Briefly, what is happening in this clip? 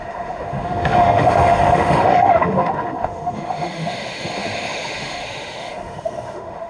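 Scuba diver breathing through a regulator underwater.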